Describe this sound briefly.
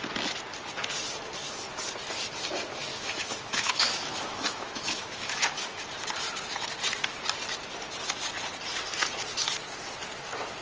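A sheet of paper rustling and crackling as it is folded and creased by hand into a paper airplane. The crackles come in an irregular run.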